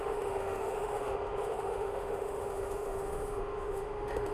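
Portable induction cooktop humming steadily on one tone under a pan of simmering peanut sauce, with a faint high hiss that stops near the end.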